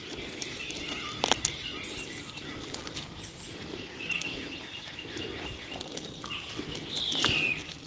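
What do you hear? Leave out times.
Small birds chirping in repeated quick runs of short falling notes, with a few sharp clicks among them.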